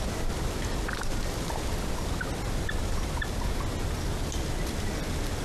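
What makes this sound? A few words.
turkey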